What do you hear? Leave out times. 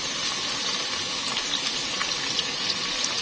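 Sliced onions frying in hot oil in a steel pot, a steady sizzle as they turn golden brown.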